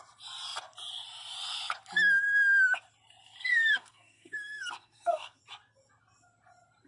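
Pinscher in labour whining in pain from contractions. A second or so of rasping breath is followed about two seconds in by four high-pitched whines: the first is held steady for most of a second, and the others are shorter and bend up and down.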